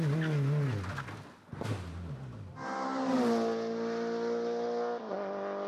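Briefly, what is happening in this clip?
Renault Clio rally car engine running hard at high revs, its pitch rising and falling with throttle and gear changes.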